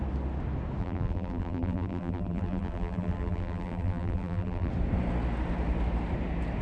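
Wind buffeting the microphone as a heavy, steady low rumble, with a faint low hum from about two to six seconds in.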